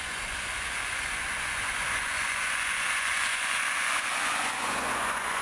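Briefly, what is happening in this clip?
A car approaching on the road alongside the tracks.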